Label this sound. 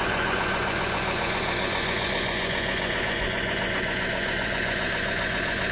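engine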